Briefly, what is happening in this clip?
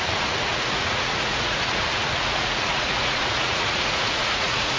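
River water rushing over a low weir close to the microphone: a loud, steady, even rush of white water.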